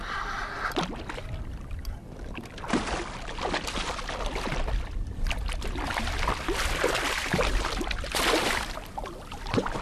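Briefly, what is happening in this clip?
Water splashing and sloshing at the side of a kayak as a hooked red drum thrashes at the surface, in several bouts with a few sharp knocks between them.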